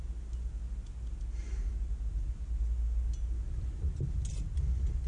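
Small metal parts clicking and clinking as springs and carbon brushes are fitted by hand into the brush holder of a Holley electric fuel pump, with a few sharp clicks in the second half, over a steady low rumble.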